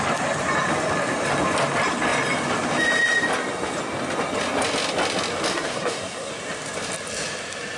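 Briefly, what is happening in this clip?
Manx Electric Railway open crossbench tram car 16 and its open trailer 60 rolling past on the tracks.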